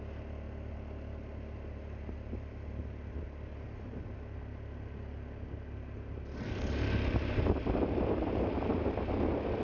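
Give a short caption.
Motorcycle running on the road, heard from the pillion seat: a steady low engine hum under rushing noise.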